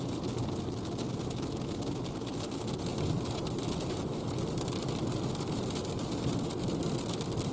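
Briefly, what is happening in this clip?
Heavy rain falling on a car's windscreen and roof, with wet-road tyre noise, heard from inside the cabin of a Renault ZOE electric car, so there is no engine sound. Large drops make a steady noise.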